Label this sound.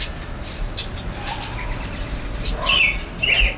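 bird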